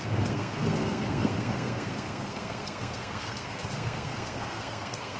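Steady, faint rain falling on pavement and roofs, with scattered drips ticking. A low rumble swells briefly from about half a second to one and a half seconds in.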